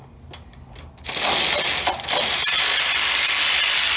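A few faint clicks, then about a second in a cordless electric ratchet starts and runs steadily with a high whine, briefly dipping about two seconds in, as it backs out a T30 Torx valve-cover bolt on a Kohler engine. Its battery is nearly flat.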